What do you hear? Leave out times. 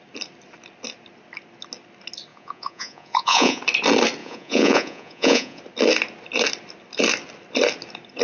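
Close-up chewing of a crunchy fried snack.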